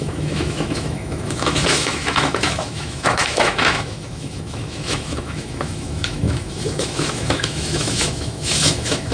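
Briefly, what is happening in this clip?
Sheets of paper being handled and crumpled in irregular bursts, with scattered sharper rustles, as a paper liner for the gecko's tub is readied.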